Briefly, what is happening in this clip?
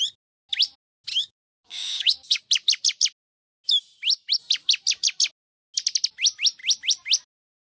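Common tailorbird calling.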